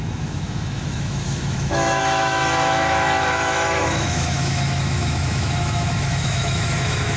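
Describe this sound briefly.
Florida East Coast GE ES44C4 diesel locomotive sounding its horn for a grade crossing.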